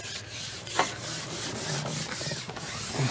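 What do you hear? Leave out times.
Repeated rubbing and scraping strokes.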